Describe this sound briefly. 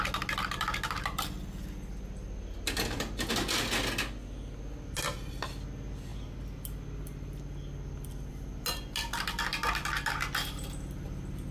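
Metal spoon stirring milk in a stainless-steel tumbler, clinking rapidly against the inside.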